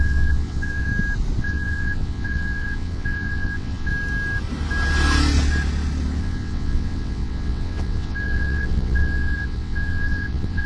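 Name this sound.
reversing beeper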